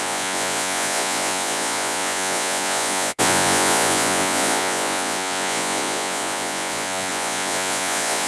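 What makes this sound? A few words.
ocean surf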